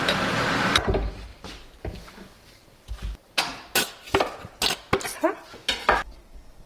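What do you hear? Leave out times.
Kitchenware handled against a steady rushing background noise: a ladle and spoons clinking now and then on ceramic bowls.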